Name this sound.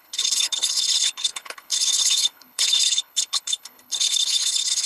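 file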